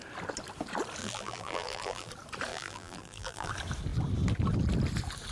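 A hooked walleye splashing at the water's surface beside a small boat, with scattered small splashes and drips. A low rumble of wind on the microphone swells about four seconds in.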